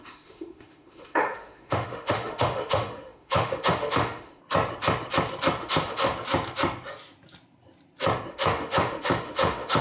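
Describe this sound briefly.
Knife chopping fresh parsley on a wooden cutting board.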